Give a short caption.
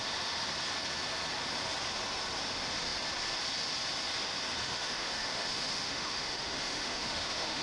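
Police Eurocopter EC135 P2+ helicopter running on the ground, its twin Pratt & Whitney PW206B turboshaft engines giving a steady turbine whine over an even rushing noise.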